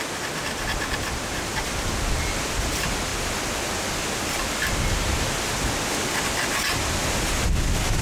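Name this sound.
scraper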